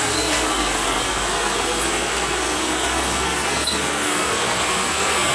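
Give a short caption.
Heavy trucks and motorcycles passing on a wet road: steady engine and tyre noise.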